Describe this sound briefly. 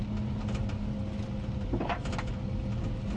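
Japanese mini truck's small three-cylinder engine running while driving on a rough dirt track, heard from inside the cab, with a few clatters and knocks from the cab over bumps.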